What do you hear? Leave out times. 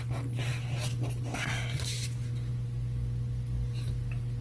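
Light paper rustling and soft ticks and taps from a hand pressing and smoothing a sticker onto a paper planner page.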